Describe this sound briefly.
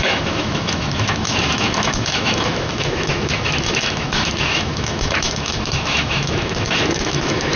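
Irregular scraping and rubbing strokes from hand work on a wooden bow stave.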